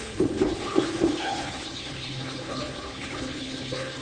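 Oil sizzling in a hot pot lined with flatbread as parboiled rice is tipped in from an aluminium tray, with a few soft knocks in the first second or so.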